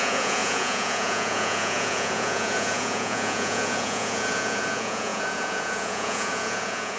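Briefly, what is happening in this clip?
John Deere 9630 articulated four-wheel-drive tractor's diesel engine working under load as it pushes silage up the pit with a push blade.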